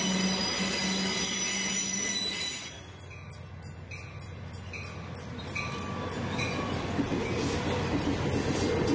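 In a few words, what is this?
train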